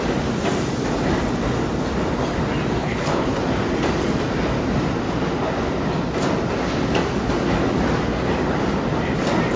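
Budd R32 subway cars running past along the station platform: a steady, loud rumble of steel wheels on rail with short clacks scattered through it.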